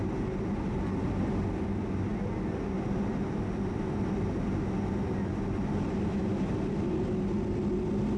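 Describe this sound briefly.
Boeing 757-200's jet engines running at idle, heard inside the cabin while the airliner taxis.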